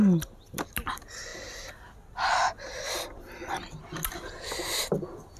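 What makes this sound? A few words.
human breathing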